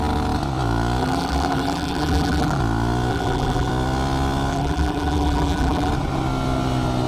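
Suzuki LT-Z400 ATV's single-cylinder four-stroke engine pulling under acceleration. Its pitch climbs and drops sharply twice, about half a second in and again about two and a half seconds in, as it shifts up, then holds steady.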